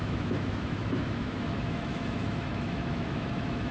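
Steady low hum of an N700S Shinkansen train standing at the platform, with a few light knocks in the first second or so.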